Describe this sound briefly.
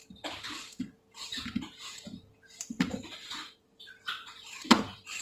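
Knife slicing ripe papaya by hand over a plate.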